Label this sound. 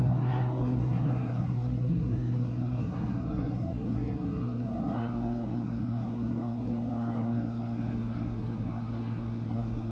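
engine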